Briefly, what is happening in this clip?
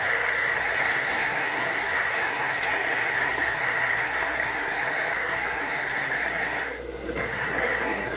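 The F550 rollback carrier's hydraulic system, its PTO-driven pump and winch, whines steadily as the loaded F250 is shifted into position on the bed.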